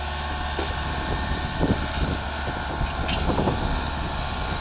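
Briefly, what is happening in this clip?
An engine running steadily at constant speed, its hum stepping to a slightly different pitch a few times.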